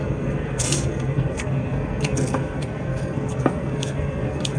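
Someone eating rice and fish with her fingers: wet chewing and lip smacks, with short sharp clicks scattered throughout, over a steady low hum.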